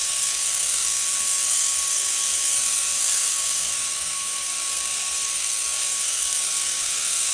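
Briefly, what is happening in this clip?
Iwata HP-CS Eclipse gravity-feed airbrush spraying paint.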